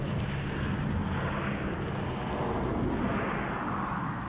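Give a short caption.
Road traffic passing close by: a steady rush of tyre noise with a vehicle engine's low drone.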